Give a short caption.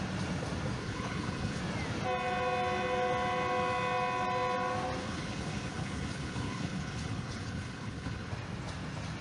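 Passenger coaches and a postal van of a Pakistan Railways express rolling steadily past close by, wheels clattering over the rails.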